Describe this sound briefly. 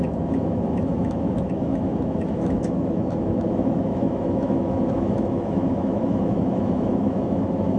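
Car interior noise at motorway cruising speed: a steady rumble of engine and tyres on the road.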